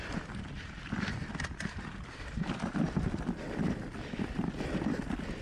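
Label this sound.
bicycle tyres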